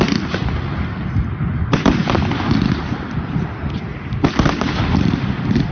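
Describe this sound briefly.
Fireworks display.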